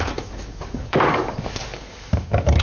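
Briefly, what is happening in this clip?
An iMac being carried, bumped and set down on a desk: rustling and knocks.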